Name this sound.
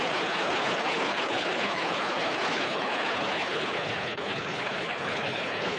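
river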